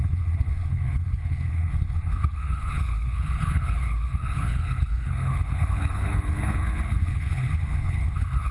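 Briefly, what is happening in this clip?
2005 Porsche 997 Carrera 2's 3.6-litre flat-six heard from inside the cabin while being driven at speed, its note climbing again and again as it pulls through the revs and dropping back between, over a strong low rumble of road and wind noise.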